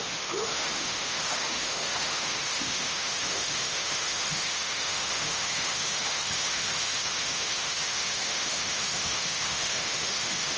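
A small waterfall spilling down a rock face onto rocks and a pool: a steady splashing rush of falling water.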